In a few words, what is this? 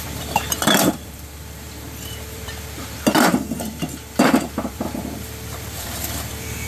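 motor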